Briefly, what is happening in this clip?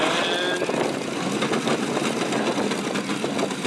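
Demolition derby truck engines revving hard under load while two trucks shove against each other, wheels spinning in the dirt; a loud, crackly, steady engine noise.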